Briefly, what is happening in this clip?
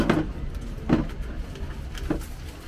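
Cooking in a food-truck kitchen: scattered clinks and knocks of pans and utensils over a steady low hum.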